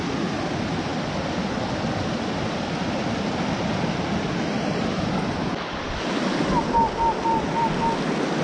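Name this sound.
creek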